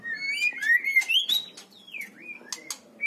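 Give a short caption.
White-rumped shama (murai batu, 'stone magpie') singing: bursts of varied, rising and falling whistled phrases mixed with sharp clicks, separated by short pauses.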